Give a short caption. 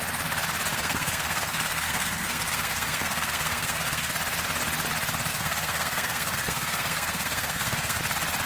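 MH-60S Seahawk helicopter's rotor and twin turboshaft engines running steadily as it approaches, hovers and sets down on a ship's flight deck.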